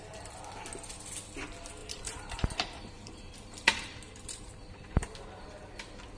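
Patch leads being handled and their banana plugs pushed into a wattmeter's terminals: light rattling of a bundle of wires with a few sharp plastic-and-metal clicks.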